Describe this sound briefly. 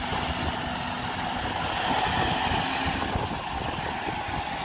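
A John Deere 6195R's six-cylinder diesel working under load as it pulls a Kverneland Vari-Width reversible plough past.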